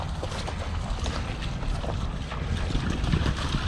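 Wind buffeting the microphone in a steady low rumble, with soft scattered footsteps on wet, soggy grass.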